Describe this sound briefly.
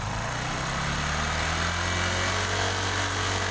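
Honda Dream Yuga's 110 cc single-cylinder four-stroke engine idling while its carburettor is set for mileage.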